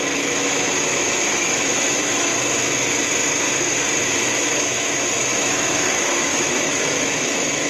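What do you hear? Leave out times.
Puffed-rice (muri) making machine running: a steady mechanical hum with a high hiss over it.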